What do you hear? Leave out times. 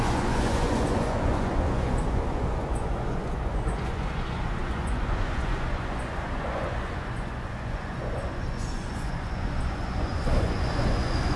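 Steady roar of interstate highway traffic.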